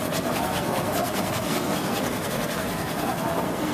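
Small paintbrush dabbing and scratching on a canvas with oil paint, a run of faint quick strokes over steady room noise.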